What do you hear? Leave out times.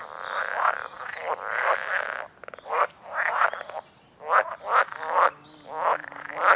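A chorus of frogs croaking in a pond.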